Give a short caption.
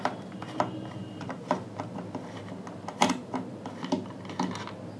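A screwdriver turning screws out of the plastic housing of a JBL Charge Bluetooth speaker: scattered small clicks and scratching of metal tool on plastic, with a few sharper knocks.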